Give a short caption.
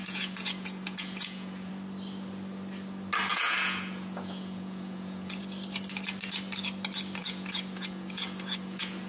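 Spoon and small dishes clinking, tapping and scraping against a blender jar as egg yolks and vinegar are added by hand, in irregular clusters.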